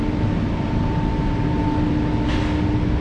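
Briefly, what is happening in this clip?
Steady drone of workshop machinery.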